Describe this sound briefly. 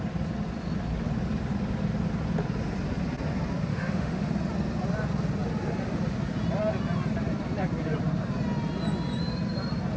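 Busy street ambience.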